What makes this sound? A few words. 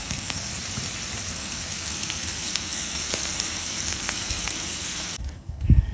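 griddle frying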